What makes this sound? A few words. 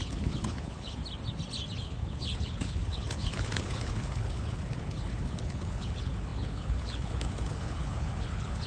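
birds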